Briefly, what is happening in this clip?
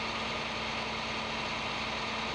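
Fire engine's diesel engine running steadily beside a hydrant.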